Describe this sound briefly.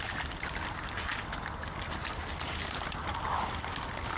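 Water sloshing and running off a mesh fishing keepnet as it is lifted out of a river, with splashing from wading and scattered clicks and rustles as the net is handled.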